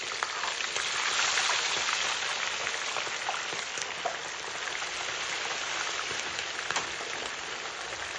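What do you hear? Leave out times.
Cornstarch-coated red snapper deep-frying in hot oil, the oil sizzling and bubbling hard around the fish.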